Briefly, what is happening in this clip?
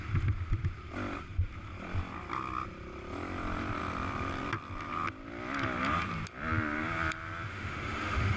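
Motocross bike's engine heard from a camera mounted on the bike, revving up and down over and over as the rider works the throttle and gears around a dirt track. An uneven low rumble and frequent short knocks and rattles run under it.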